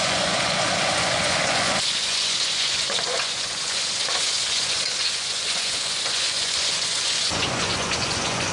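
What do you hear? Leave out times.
Pork belly sizzling as it fries.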